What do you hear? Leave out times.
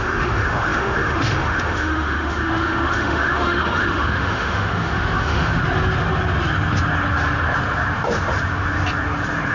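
A siren wailing.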